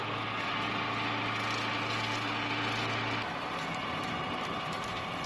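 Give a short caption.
TYM 754 tractor's diesel engine running under load while the front-mounted LaneShark brush cutter spins its blades through dry roadside brush and weeds, with scattered snaps of stems.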